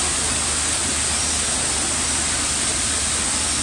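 Water of the Trevi Fountain rushing steadily over its rock cascades into the basin, a constant even hiss.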